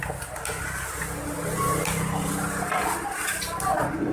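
Light clicks and small metallic taps from hand tools being worked on a television's circuit board, over a faint steady low hum.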